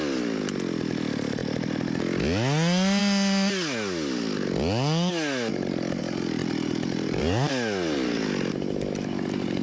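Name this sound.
chainsaw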